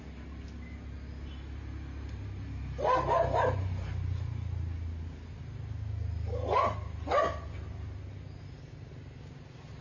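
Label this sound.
barking animal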